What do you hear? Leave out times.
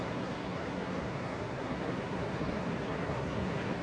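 Steady rushing noise of ocean surf breaking along a sandy beach.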